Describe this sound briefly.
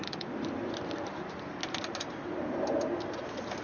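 A dove cooing in the background, low hoots that swell and fade a few times. Scattered light plastic clicks come from the corrugated wiring-harness loom being handled.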